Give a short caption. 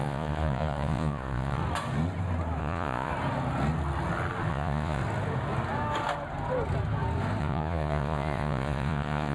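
Several demolition-derby cars run and rev their engines together in a steady, dense rumble.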